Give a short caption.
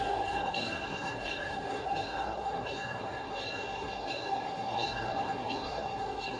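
G scale model train running past on the layout track.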